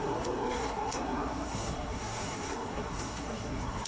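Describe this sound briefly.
A few sharp metal clicks as a LockNLube lever grease gun's coupler is fitted onto the grease zerk of a sway-bar bushing.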